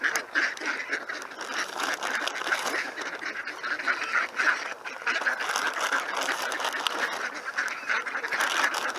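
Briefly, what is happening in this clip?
A flock of ducks quacking and chattering without a break, many calls overlapping.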